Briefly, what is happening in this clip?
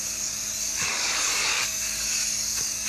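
Upholstery cleaning extractor running steadily, a constant motor hum under a high hiss.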